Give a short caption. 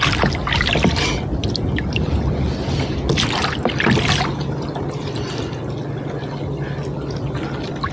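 Rowboat being rowed in toward the shore: irregular knocks of the oars in their oarlocks and splashes of the blades.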